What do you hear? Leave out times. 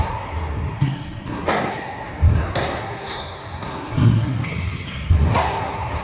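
Squash ball being struck by rackets and hitting the court walls during a rally.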